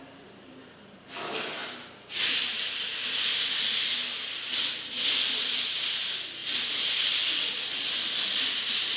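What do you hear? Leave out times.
Handling noise as hands fit wiring and plastic parts into a power tool's handle and motor housing: rustling, rubbing and small knocks.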